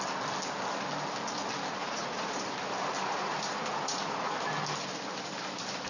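Rain falling steadily, an even hiss with scattered sharper drops ticking through it.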